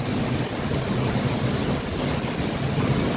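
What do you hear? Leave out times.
Heavy storm surf breaking against a seawall, mixed with strong typhoon wind, heard as a steady, unbroken rush of noise.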